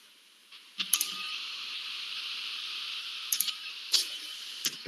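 About half a dozen sharp clicks of a computer keyboard and mouse in use, over a steady hiss that comes in about a second in.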